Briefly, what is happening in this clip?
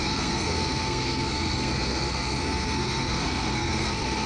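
Engine-driven pump running steadily and loudly without a break, with the hiss of high-pressure water jets washing sand from a barge hold so it can be pumped out as slurry.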